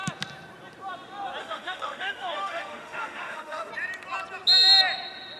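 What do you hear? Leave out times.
Several footballers shouting and calling to each other on the pitch.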